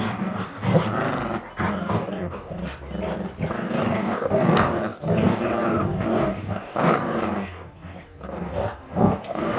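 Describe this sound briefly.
Two dogs, a large dog and a Chihuahua, play-fighting, with steady play growling. Short sharp knocks and scuffles come throughout as they wrestle.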